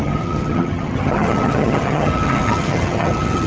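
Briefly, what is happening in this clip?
Demolition excavator at work: its diesel engine runs steadily, and its hydraulics whine on and off.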